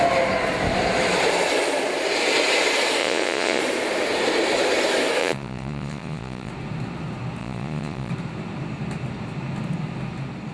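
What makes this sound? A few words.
train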